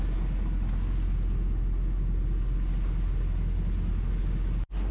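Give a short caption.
Small boat's inboard diesel engine, run on biodiesel, motoring steadily under way.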